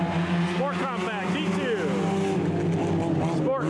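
Engines of several sport compact race cars running together at racing speed on a dirt oval, a loud steady drone of overlapping engine tones. A voice talks over it.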